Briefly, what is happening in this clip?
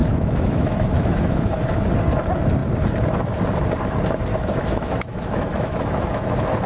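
Wheels of a dog-drawn sled cart rolling over a gravel trail: a steady rumbling crunch that runs on without a break.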